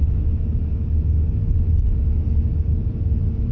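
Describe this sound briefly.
Steady low rumble of road and engine noise inside a moving vehicle.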